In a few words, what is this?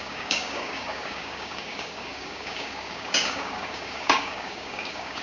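ladle and pot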